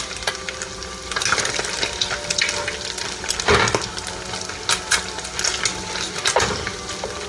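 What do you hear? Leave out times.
Eggs frying in a pan, with a plastic spatula scraping and tapping against the pan. There are a dozen or so sharp taps at irregular intervals.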